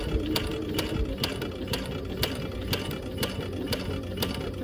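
Sewing machine stitching a seam slowly and steadily, a click with each stitch at about two a second over the motor's hum.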